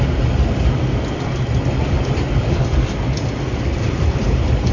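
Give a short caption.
A freight train's log-loaded wagons rolling past at close range: a steady rumble of steel wheels on the rails, with frequent clicks and clanks throughout.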